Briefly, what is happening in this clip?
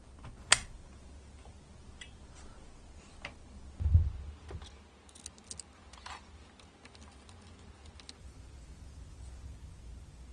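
Sharp clicks and taps of small metal and plastic parts being handled and fitted.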